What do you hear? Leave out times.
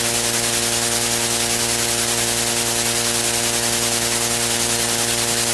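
Steady electrical mains hum with a layer of hiss, unchanging in pitch and level: a stack of even buzzing tones from the recording feed.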